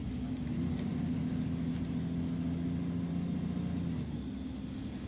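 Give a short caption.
Alexander Dennis Enviro300 single-deck bus heard from inside on the move: the diesel engine running under load with a high whine over it, the "hoover" sound, and the cabin rattling.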